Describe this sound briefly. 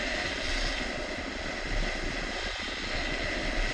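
Steady hiss of skis sliding over groomed snow during a descent, mixed with wind rushing past the microphone of a moving action camera.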